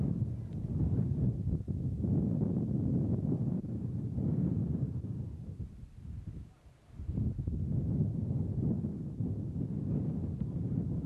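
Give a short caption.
Wind buffeting the camcorder microphone.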